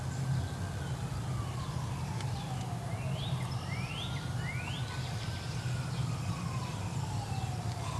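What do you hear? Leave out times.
An emergency vehicle siren wailing.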